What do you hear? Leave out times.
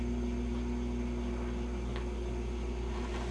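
Steady electrical mains hum over a faint hiss.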